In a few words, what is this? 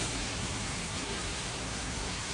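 rain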